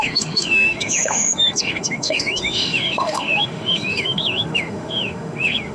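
Many birds chirping, a dense chorus of short, quick, overlapping chirps and calls.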